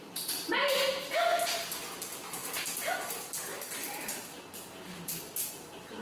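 A woman sharply calls a dog's name once, about half a second in. A few short, scattered dog sounds and clicks follow as the dog moves about.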